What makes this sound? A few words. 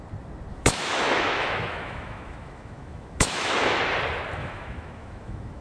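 rifle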